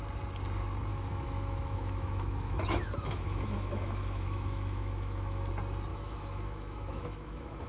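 JCB 3DX backhoe loader's diesel engine running steadily as the backhoe boom swings and dumps broken stone, with a sharp knock about three seconds in.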